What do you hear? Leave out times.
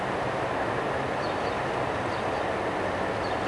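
Steady low rumble and hum of a large container ship passing.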